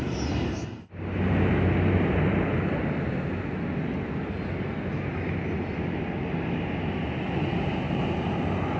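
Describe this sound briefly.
Steady outdoor city ambience: a continuous rumble like distant traffic or a passing aircraft.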